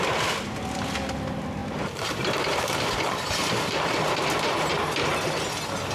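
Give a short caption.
Hydraulic excavator demolishing a wood-frame house: its diesel engine runs with a steady hum under the cracking and crunching of splintering timber.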